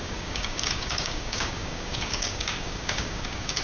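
Typing on a computer keyboard: an irregular run of about a dozen faint key clicks, some in quick clusters with short pauses between, as short terminal commands are entered.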